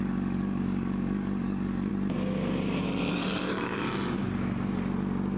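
Motorcycle engine idling steadily at a traffic light. A rushing noise swells and fades from about two to four seconds in.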